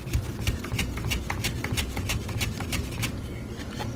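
Green banana being slid back and forth over the blade of a wooden hand mandoline, cutting thin chips: quick, even slicing strokes, about three a second, that stop about three seconds in.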